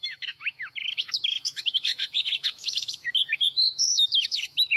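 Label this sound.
magpie-robin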